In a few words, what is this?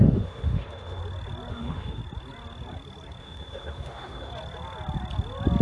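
people exclaiming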